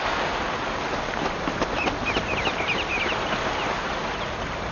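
Steady seashore ambience: an even wash of surf noise, with a quick run of small high bird chirps about two seconds in.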